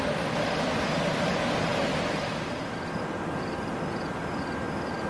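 Steady, even running noise of a standing Amtrak bilevel passenger train, its idling diesel locomotive and car ventilation, with a faint high steady tone joining about halfway through.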